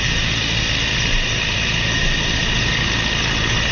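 Mi-8 helicopter running close by on the ground: a steady loud rotor and twin-turbine noise with a high, even whine over a low rumble.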